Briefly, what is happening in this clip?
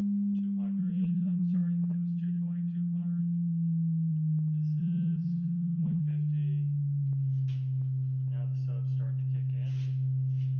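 A pure test tone from a tone-generator app plays through a subwoofer in a ported plywood speaker box during a frequency sweep. It steps down in pitch in small stages, from a low hum to a deeper one.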